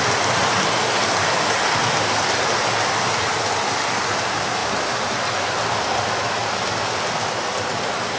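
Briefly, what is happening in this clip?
Model Class 43 HST train running on the layout's track: a steady whirring rush of wheels on rail and motor.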